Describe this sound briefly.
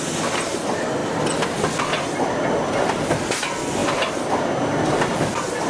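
Automated ice cream cup filling and lid-sealing line running: steady mechanical clatter with small clicks and a pneumatic hiss.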